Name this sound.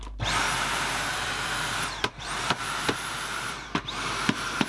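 vacuum cleaner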